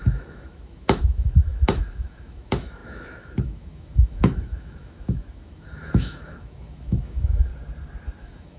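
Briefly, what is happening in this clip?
Fingertips clicking on a wooden tabletop in a finger-independence exercise.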